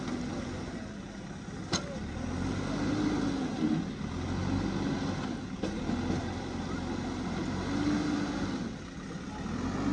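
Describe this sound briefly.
JCB 3DX backhoe loader's diesel engine revving up and falling back over and over as the machine works its loaded front bucket through mud. A few sharp knocks sound over it.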